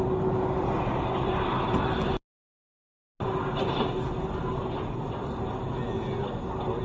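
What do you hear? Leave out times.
Road and engine noise inside a moving car, picked up by a dashcam, with a steady hum and voices.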